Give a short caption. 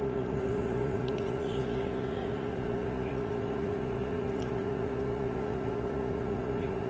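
Small automatic egg incubator running, giving a steady hum with one strong tone and several fainter ones that do not change.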